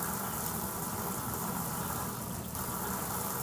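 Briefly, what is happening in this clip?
Garden hose spraying water while a push lawn mower is washed down.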